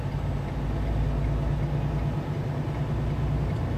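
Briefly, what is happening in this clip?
Semi truck driving, heard from inside the cab: a steady low rumble of diesel engine and road noise.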